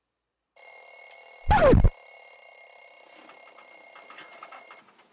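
An alarm clock bell rings steadily, starting about a second in and stopping abruptly at about five seconds. Near two seconds in, a brief louder sound falling in pitch cuts across the ringing.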